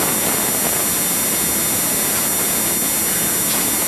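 Steady, loud hiss and rush of noise from an old videotape recording, with no clear events in it.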